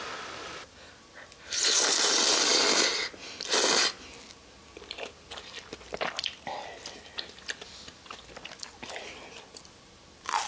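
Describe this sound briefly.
Close-up eating sounds of a person eating instant ramen.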